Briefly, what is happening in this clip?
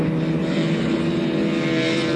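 Racing car engines running hard as cars go by on the ice track, their pitch shifting slowly.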